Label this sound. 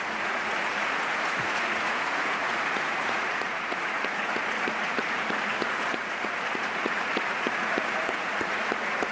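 crowd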